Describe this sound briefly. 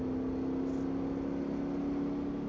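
The 1968 Chevelle Nomad wagon's engine running on the road, with a haze of road and wind noise.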